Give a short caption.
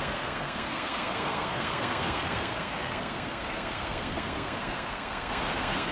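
Small waves breaking and washing up on a sandy beach, the surf swelling and easing, with gusts of wind buffeting the microphone.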